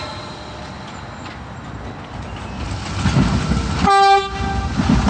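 An R32 subway train approaching with its rumble building, giving a short, loud horn blast about four seconds in, after a brief fainter toot at the start.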